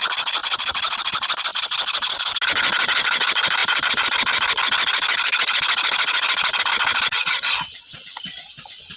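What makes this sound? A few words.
hand file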